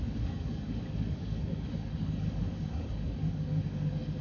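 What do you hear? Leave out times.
Car engine and road noise heard from inside the cabin while driving slowly up a street: a steady low drone, with a few short clicks and ticks scattered through it.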